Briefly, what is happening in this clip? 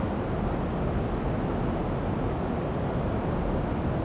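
Creek water rushing over rocks: a steady, even rush.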